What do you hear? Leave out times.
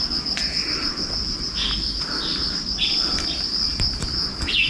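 Steady high-pitched insect trill.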